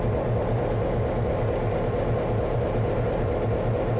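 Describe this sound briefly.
Steady heavy mechanical drone with a constant low hum and a mid-pitched tone above it. It does not change in level or pitch.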